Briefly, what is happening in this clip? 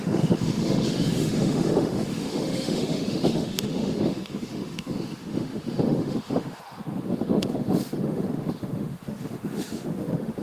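Electric motor and pusher propeller of a Multiplex Funjet Ultra model jet whining high overhead.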